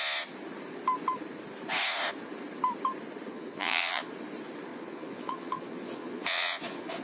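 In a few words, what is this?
parakeet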